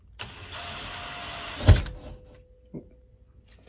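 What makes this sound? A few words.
cordless drill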